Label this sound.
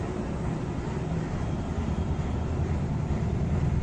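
vehicle engine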